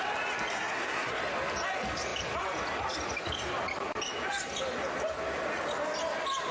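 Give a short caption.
A basketball dribbling on a hardwood court over the steady murmur of an arena crowd.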